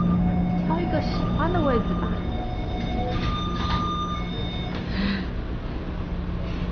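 Steady running noise inside a moving metro train car: a low rumble with a continuous hum and a few thin steady whining tones.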